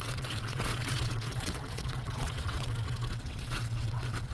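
Rustling and crinkling of grass as a dog moves through it at close quarters, with scraping handling noise from the phone against a fabric pack, over a steady low hum.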